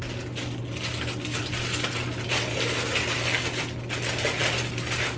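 Clear plastic bag crinkling and rustling as it is handled, with the small tools inside shifting against each other.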